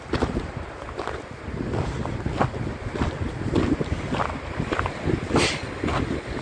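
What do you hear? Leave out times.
Wind buffeting the microphone, with frequent small rustles and crunches of steps through dry, dead grass.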